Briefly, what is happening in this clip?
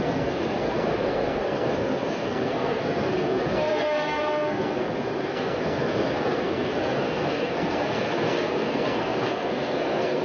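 Freight train's container wagons rolling past at close range: a steady, loud rumble and clatter of wheels on the rails.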